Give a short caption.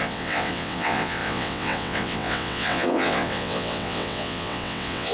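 Spring-ended metal straps being hooked onto the metal boiler cradles of a still's stand.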